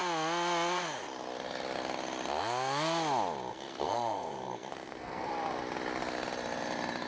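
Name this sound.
chainsaw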